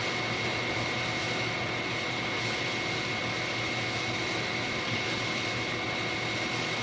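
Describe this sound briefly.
Steady hiss with a thin, high, steady whine running under it: the background noise of an old recording of speech, heard in a pause between sentences.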